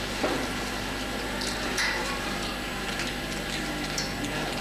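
Steady hum and hiss of the recording, with a few light knocks and rustles as leafy sprigs and small objects are handled on a wooden table.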